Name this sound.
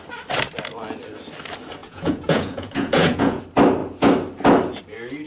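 knocking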